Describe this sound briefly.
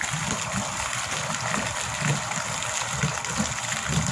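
Small garden-pond fountain jets spraying and splashing steadily into the pond water.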